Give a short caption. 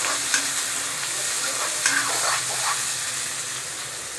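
Sliced onions sizzling in hot oil in a wok while a spatula stirs them, with irregular sharp taps and scrapes of the spatula against the pan.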